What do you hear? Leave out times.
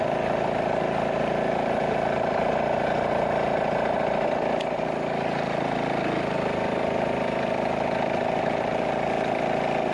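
Small outboard motor driving a canoe, running steadily at a constant speed with a droning hum.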